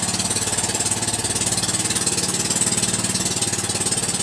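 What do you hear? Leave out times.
Small engine of an outrigger fishing boat (bangka) running steadily under way, with a constant low hum, and water rushing and splashing off the hull and outriggers.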